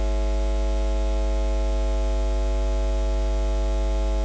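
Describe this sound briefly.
Steady electrical mains hum: a low buzz with many overtones that does not change at all.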